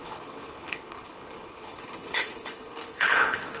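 A steel spoon clinking lightly against a pressure cooker as fennel seeds are spooned into hot ghee, with a louder burst of noise near the end.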